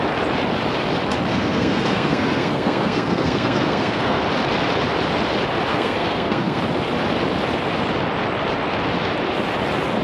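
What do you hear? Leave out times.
Steady rush of wind over the camera's microphone, mixed with the rolling noise of mountain-bike tyres on a dirt trail at speed.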